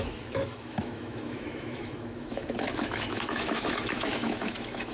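Spice containers being handled and shaken out: a few sharp clicks in the first second, then a run of light ticks and taps from about two and a half seconds in.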